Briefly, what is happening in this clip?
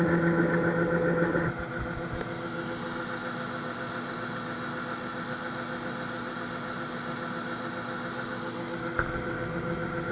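Combine harvester working in a soybean field, heard from inside the cab.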